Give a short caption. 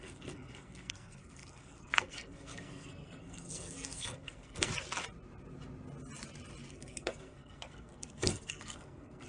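A metal putty knife scraping and prying thin, sticky veneer off a wooden snare drum shell.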